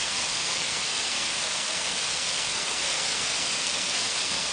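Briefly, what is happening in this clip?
Mooney Falls, a large waterfall, crashing into its plunge pool: a loud, steady rush of falling water and spray.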